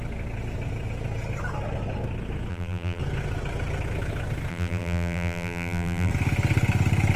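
Freshly overhauled Mitsubishi 4M40 2.8-litre four-cylinder diesel idling steadily and running smoothly, growing louder about five and a half seconds in.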